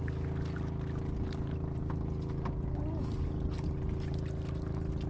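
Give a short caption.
Outrigger fishing boat's engine running steadily at an even, unchanging speed.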